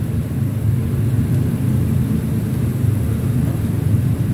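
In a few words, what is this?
kitchen torch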